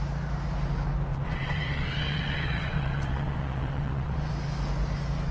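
A person breathing slowly in and out while holding a yoga stretch, two soft breaths heard over a steady low background hum.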